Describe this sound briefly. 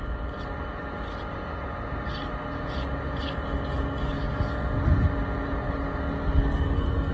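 Concrete mixer truck's diesel engine running steadily, a continuous droning hum with a few steady tones in it.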